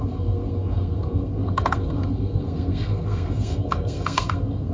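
Small sharp clicks and taps of fingers handling a model car's plastic wheel and body while the wheel is pressed onto its axle: a quick cluster about two seconds in and a few single clicks near the end, over a low steady hum.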